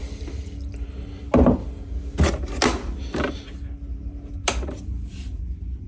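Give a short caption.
Small portable generator running with a steady hum, while a few sharp knocks and clatters of things being handled sound over it.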